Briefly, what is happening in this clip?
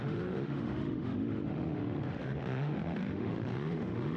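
Honda TRX450R sport quad's single-cylinder four-stroke engine run hard under throttle, its pitch climbing and dropping over and over, with other racing quads' engines alongside.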